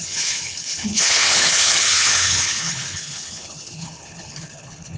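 Hot tadka of desi ghee, ginger, green chillies and red chilli powder poured into the simmering rajma curry: a sudden loud sizzle about a second in that fades away over the next few seconds.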